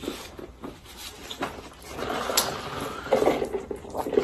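Mouth sounds of eating fried chicken: soft chewing and wet smacking with a few small clicks. It is faint at first and louder in the second half.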